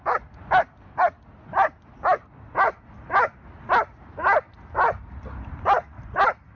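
Young female German Shepherd barking over and over, about two sharp barks a second with a brief pause partway through. This is protection-training barking at a decoy in a bite suit while she is held back on the leash.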